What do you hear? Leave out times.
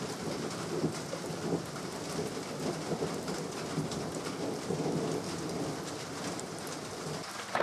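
Thunderstorm: rain falling with repeated rolling rumbles of thunder.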